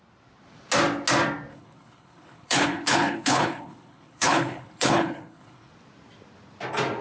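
Hammer tapping on the metal drawer slide of a steel drawer cabinet, knocking a piece of the slide aside to free the drawer. Eight sharp metallic strikes, each ringing briefly, in small groups with pauses between.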